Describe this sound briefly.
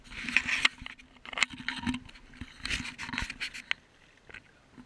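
Kayak paddle strokes.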